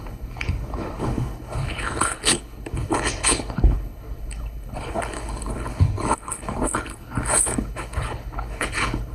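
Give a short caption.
A chimpanzee biting into and chewing a mini watermelon.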